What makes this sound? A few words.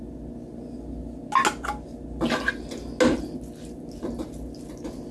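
spatula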